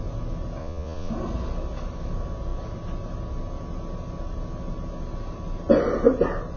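A single short cough about five and a half seconds in, over a low steady room hum with a faint constant whine.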